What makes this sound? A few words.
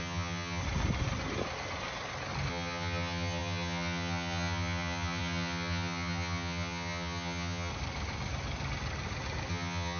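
truck engine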